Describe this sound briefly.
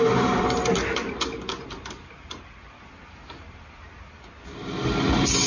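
Wood lathe running with abrasive paper held against the spinning apple-wood goblet stem: a steady hiss over the lathe motor's hum.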